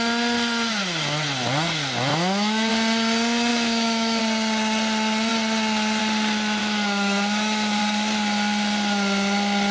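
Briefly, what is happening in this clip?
Chainsaw cutting through wooden piles.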